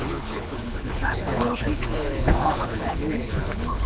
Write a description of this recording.
Zugfahrt von Camogli nach Sestri Levante. Lebhafte Diskussionen der Zugreisenden. Tunnelgeräusche und Durchsage 'nächster Halt: Rapallo' (natürlich auf italienisch...)